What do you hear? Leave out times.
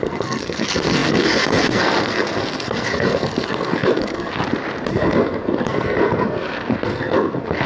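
Many New Year's fireworks going off at once: a dense, unbroken crackle of overlapping bangs and pops as aerial shells burst.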